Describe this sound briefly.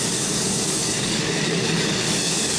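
Gas torch flame hissing steadily as it preheats a steel die block before hardface welding.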